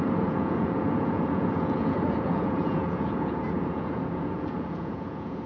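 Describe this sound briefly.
Steady airliner cabin noise in flight.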